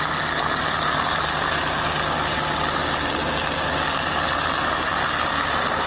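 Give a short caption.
Hitachi tracked excavator's diesel engine running steadily while the boom and bucket are worked.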